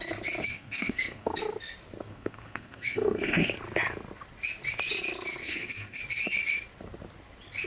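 Cats, a grey-and-white mother cat with her kittens, making soft high chirps and squeaks in several short runs with pauses between, while the cat is being stroked. Near the end there is a thump of handling against the phone.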